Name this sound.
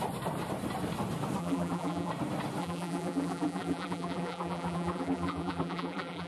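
steam train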